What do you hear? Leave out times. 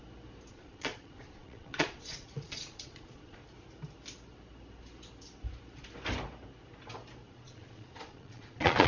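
Kitchen handling noises.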